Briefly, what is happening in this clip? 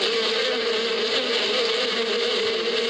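Many honeybees buzzing around their hive: a steady, unbroken hum on one low pitch with a hiss above it.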